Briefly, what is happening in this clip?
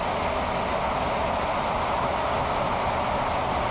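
Singapore MRT train running at speed through a tunnel, heard from inside the carriage: a steady, even rumble and hiss of wheels on rails and running gear, with no breaks or changes.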